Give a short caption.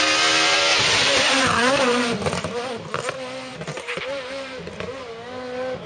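Renault Clio S1600 rally engines at full throttle.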